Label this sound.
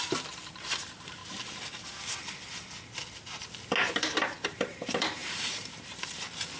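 ratchet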